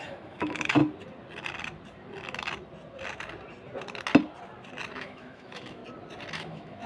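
Small steel knife blade scraping a slate pencil, shaving off powder in a series of short, crunchy strokes about one or two a second. A sharp click a little past the middle is the loudest moment.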